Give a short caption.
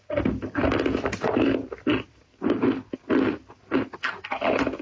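Hard ice being bitten and chewed in the mouth close to the microphone: loud, irregular crunching.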